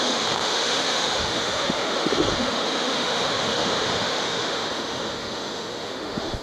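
Small waves washing onto a sandy beach, a steady surf hiss, with wind buffeting the microphone in low gusts; the surf eases off somewhat in the last few seconds.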